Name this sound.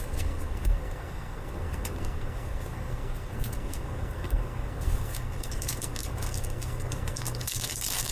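card pack wrapper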